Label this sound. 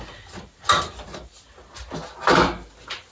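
hand tools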